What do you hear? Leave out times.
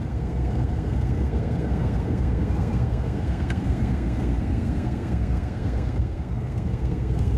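Mercedes-Benz O-500RSD double-decker coach heard from inside its upper deck.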